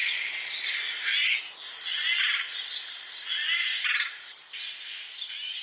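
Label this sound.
birdsong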